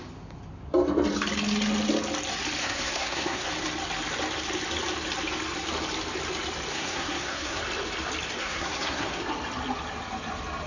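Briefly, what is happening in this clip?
Armitage Shanks toilet flushing.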